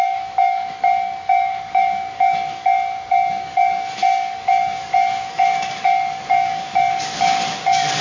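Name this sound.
train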